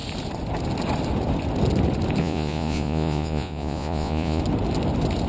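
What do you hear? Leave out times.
Mountain bike riding on a trail: wind rumbling on the camera microphone.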